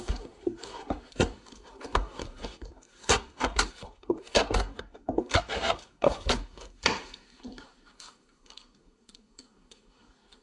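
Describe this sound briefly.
A cardboard milk carton being cut and handled on newspaper.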